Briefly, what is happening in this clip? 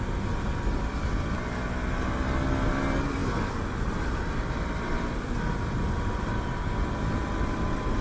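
KTM Duke 200 single-cylinder engine running on the move, its pitch climbing and dropping several times as the revs rise and fall through the gears. Steady wind and road noise lies under it.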